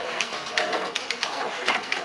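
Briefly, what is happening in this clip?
Indistinct background chatter from several people in an office, with irregular scattered clicks and clatter through it.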